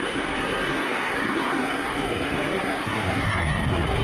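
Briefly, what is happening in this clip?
Airliner engine noise.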